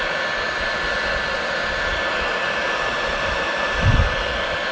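Electric heat gun running steadily, its blower giving a steady rush of air with a thin whine, as it shrinks heat-shrink tubing onto a crimped wire terminal.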